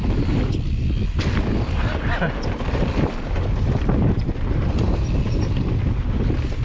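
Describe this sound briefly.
Mountain bike ride down a dirt trail: wind buffeting the camera microphone along with tyre and chassis rattle.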